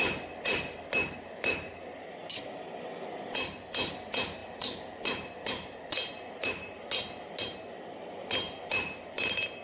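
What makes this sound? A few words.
hammer on anvil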